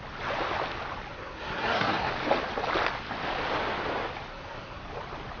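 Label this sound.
waves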